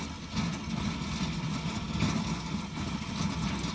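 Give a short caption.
Wheel loader fitted with a V-shaped snowplow blade, its heavy engine running steadily as the blade pushes snow.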